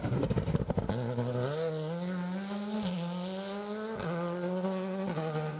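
Škoda Fabia R5 rally car exiting a hairpin. It starts with rapid popping and crackling for about a second and a half, then the engine revs up hard through the gears, with two upshifts about two and a half and four seconds in, and fades away near the end.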